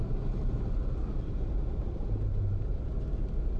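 Steady low engine rumble heard from inside a car's cabin as it creeps forward onto a car ferry's vehicle deck.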